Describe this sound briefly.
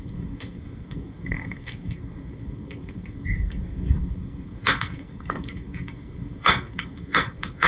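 Hands handling a sealed cosmetic powder container and trying to open it: scattered light clicks and taps.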